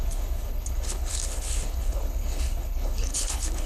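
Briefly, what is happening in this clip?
Jewelry pliers clicking and small metal jump rings and rhinestone cup chain tinkling as the rings are opened and hooked onto the chain, heard up close as scattered small clicks.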